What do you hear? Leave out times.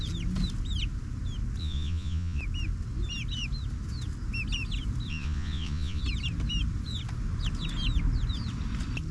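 A small flock of two-month-old chickens peeping, with many short, high, falling peeps coming in quick, irregular succession, over a steady low rumble.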